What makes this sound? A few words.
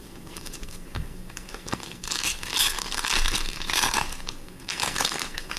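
card pack wrapper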